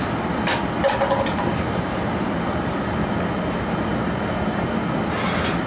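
Steady loud noise of a glass studio's gas-fired furnace and its combustion blower running. A few light metal clicks come about half a second in and again near the end, from the blowpipe rolling on the steel bench rails.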